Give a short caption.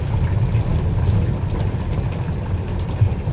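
Thunder rumbling low and fading away.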